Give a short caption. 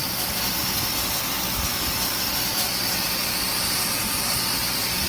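Laser engraver running an engraving job: a steady machine drone with a low hum.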